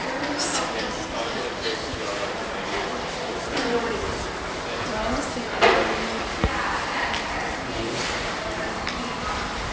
Mackintosh-Corry Hall, Kingston, ON, Canada - Mac-Corry Hall, Student Street
Please refer to the audio file for names of the location and the recordist. This soundscape recording is part of a project by members of Geography 101 at Queen’s University.
20 March 2018, 09:44